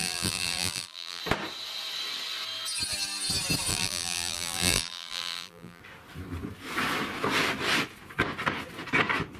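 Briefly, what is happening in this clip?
Workshop sounds.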